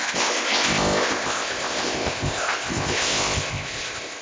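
Small waves washing onto a lake beach, with wind buffeting the microphone in low gusts through the middle.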